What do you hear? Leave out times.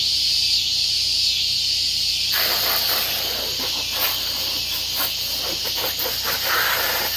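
Garden hose spray hissing and spattering against an ATV's plastic bodywork and tyres, on and off.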